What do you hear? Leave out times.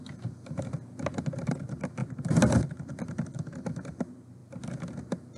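Typing on a computer keyboard in quick runs of keystrokes broken by short pauses.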